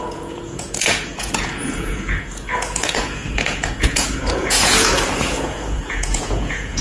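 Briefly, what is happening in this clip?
Scissors cutting through a taped bundle of plastic drinking straws: several sharp snaps as the blades close.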